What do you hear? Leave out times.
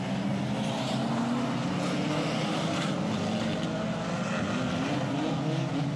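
Engines of a pack of banger racing cars revving hard as they race round the track, several engine notes rising and falling over one another.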